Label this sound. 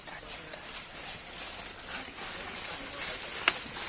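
insects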